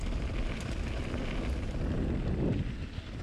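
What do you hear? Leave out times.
Heavy wind rush buffeting the microphone while travelling at speed, with a deep rumble that swells and eases in gusts.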